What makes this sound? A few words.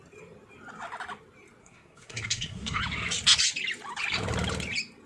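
budgerigar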